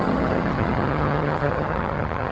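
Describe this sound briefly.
City street traffic with cars driving past.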